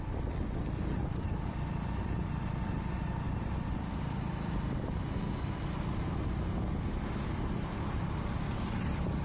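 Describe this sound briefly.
Vehicles driving on a paved road: a steady low rumble of engine and tyre noise.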